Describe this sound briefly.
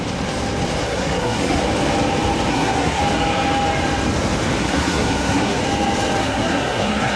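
A Kobe Municipal Subway train pulling away.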